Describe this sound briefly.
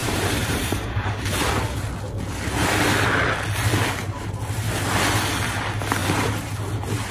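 Soap-soaked kitchen sponge squeezed over and over by gloved hands in a tub of thick suds.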